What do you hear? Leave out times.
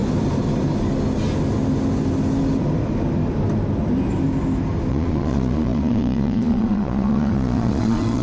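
BMW E36 328i's 2.8-litre straight-six engine driven hard, heard from inside the stripped-out cabin. Its note climbs and drops again and again as the car is revved and shifted.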